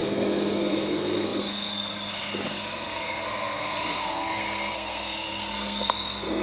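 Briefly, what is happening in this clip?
CNC drill grinder at work.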